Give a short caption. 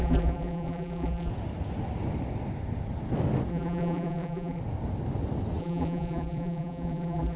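Motorcycle engine running at highway speed.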